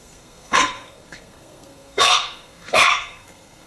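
Boston Terrier puppy giving three short, sharp barks, the first about a second in and the last two close together near the end.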